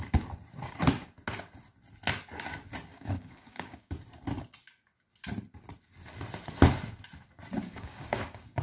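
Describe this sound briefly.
Scissors slicing through packing tape along the seam of a cardboard box: irregular scrapes, snips and crackles of tape and cardboard.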